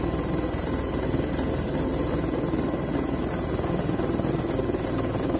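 Airbus H145 helicopter's twin turboshaft engines running as the main rotor turns slowly on the ground: a steady turbine whine over a loud rushing noise.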